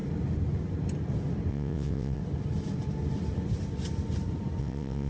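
Steady low cabin rumble inside an Airbus A320 airliner during descent, from its jet engines and the airflow over the fuselage. A faint steady tone sits above the rumble in the second half.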